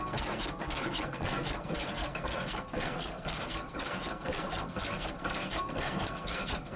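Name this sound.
stationary engine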